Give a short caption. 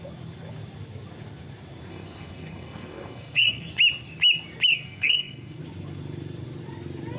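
Caged green leafbird singing its imitation of a plaintive cuckoo (kedasih).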